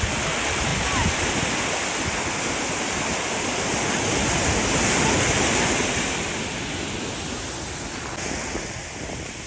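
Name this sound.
surf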